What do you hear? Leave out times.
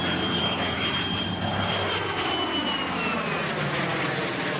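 F-35 Lightning II jet and P-51 Mustang flying past together in formation, with steady engine noise throughout.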